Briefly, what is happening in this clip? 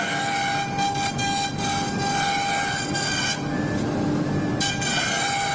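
A CNC router's spindle runs at speed while it carves foam: a steady high whine over a rushing noise.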